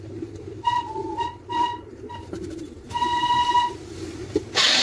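An electric mixer-grinder starts near the end with a loud, even whirring rush, blending tomatoes and coriander into momo achar. Before it there is a low steady murmur and a few short, high whistle-like tones.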